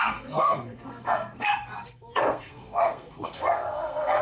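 Several small long-haired dogs barking and yipping, in short sharp barks about twice a second with a longer whining call around the middle: excited begging barks for food held above them.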